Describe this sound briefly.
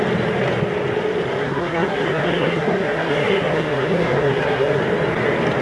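Steady din of a large herd of wildebeest and zebras crossing a river, their hooves and splashing blending into one continuous noise.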